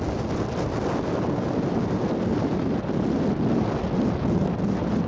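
Wind buffeting the microphone of a camera riding in a moving vehicle, a steady low rumble of wind and road noise.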